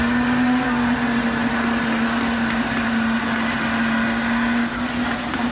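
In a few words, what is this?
machine hum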